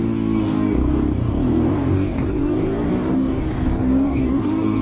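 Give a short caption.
Motorcycle engine running under way, heard from a camera on the bike, its pitch rising and falling several times as the rider speeds up and eases off.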